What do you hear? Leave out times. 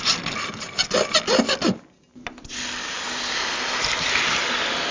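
Hazelnuts rattling and scraping against a nonstick pan as they are stirred with a spoon. After a short break, a hot pan sizzles steadily, and the sizzle grows louder as liquid goes in and peach halves cook in it.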